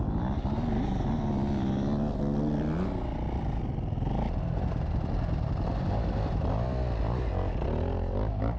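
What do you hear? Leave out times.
Enduro dirt bike engine running close to the camera, revving up and down as the bike climbs and rides over rough ground.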